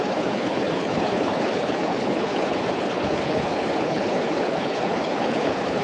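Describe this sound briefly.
Shallow mountain stream rushing over rocks: a steady, even rush of water.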